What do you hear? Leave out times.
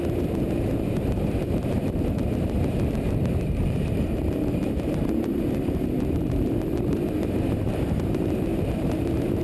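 Motorcycle engine heard from a helmet-mounted camera while riding, under a heavy rush of wind on the microphone, its pitch climbing in stretches as it accelerates.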